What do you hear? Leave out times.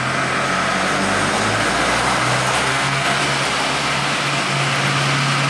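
A motor running steadily.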